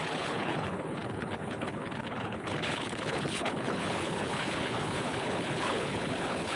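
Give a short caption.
Small motorboat under way: its engine and rushing water under heavy wind noise on the microphone, steady and loud.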